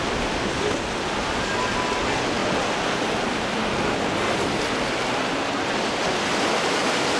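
Steady rush of surf and choppy waves.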